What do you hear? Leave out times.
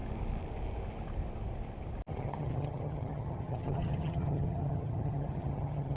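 Water sloshing around a float tube, with wind rumbling on the microphone; the low wash swells louder a few times.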